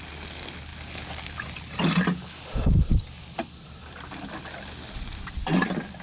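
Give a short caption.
Watering can with a rose head sprinkling liquid onto grass and plants, with a couple of dull thumps.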